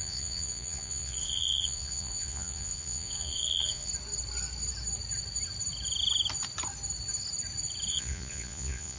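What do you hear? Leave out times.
Insects trilling in a steady, high, continuous chorus.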